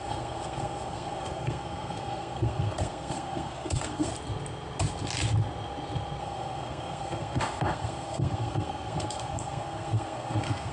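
Kitchen knife cutting a watermelon into wedges: irregular crunching knocks as the blade goes through the rind, the strongest about three and a half, four and a half and seven and a half seconds in.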